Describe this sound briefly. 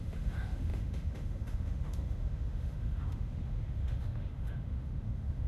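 Steady low outdoor rumble with a few faint scattered clicks.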